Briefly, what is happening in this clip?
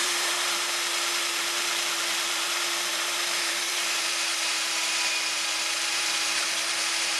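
Cordless drill boring through a metal impeller paddle on a snowblower. After a few light clicks.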